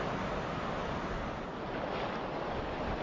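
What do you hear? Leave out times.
Sea surf breaking and washing over a rocky ledge.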